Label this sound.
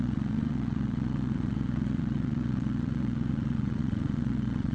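engine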